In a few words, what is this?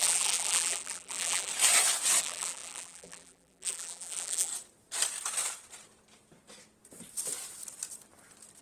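corn stalks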